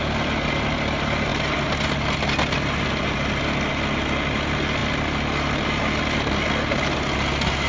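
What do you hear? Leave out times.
Honda Rubicon ATV's single-cylinder engine running steadily as the ATV pushes snow with its front plow blade.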